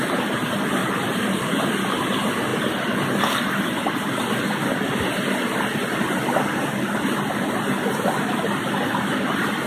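Shallow stream running over stones: a steady babbling flow of water with small scattered trickles and splashes.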